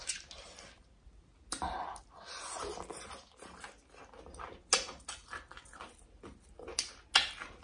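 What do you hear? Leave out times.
A person chewing and crunching mouthfuls of papaya salad with squid, shrimp and crab: irregular crisp crunches and clicks, with several louder crunches scattered through.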